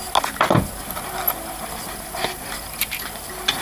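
Soft-faced mallet tapping a camshaft bearing cap down onto its studs on an Alfa Romeo Montreal cylinder head, seating it over a Plastigauge strip for a bearing-clearance check. There are about four quick knocks in the first second, then only faint small clicks.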